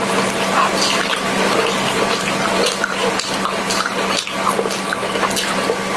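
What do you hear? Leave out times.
Close-miked wet chewing and smacking of a mouthful of purple-rice bread with a fried crust and a sticky purple rice and cream filling, full of small clicks and squelches, over a steady low hum.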